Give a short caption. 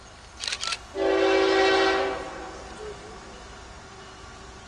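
Norfolk Southern diesel locomotive's air horn sounding a series of blasts as the train approaches.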